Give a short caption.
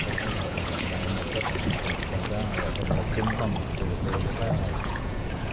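Small boat under way on calm water.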